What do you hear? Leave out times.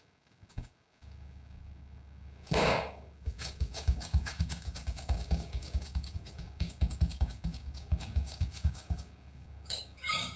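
Yeast dough being patted and pressed flat on a plastic board with gloved fingertips.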